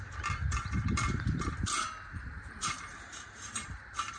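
A string of irregular light clicks and knocks, the sharpest about two seconds in, over a low rustle in the first half.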